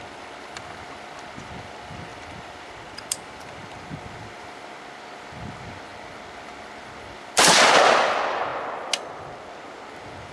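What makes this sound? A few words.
rifle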